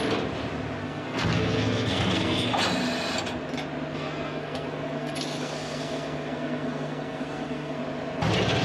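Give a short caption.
Cold-forging hydraulic press running: a steady hydraulic hum that steps up and down in level a few times as the press cycles.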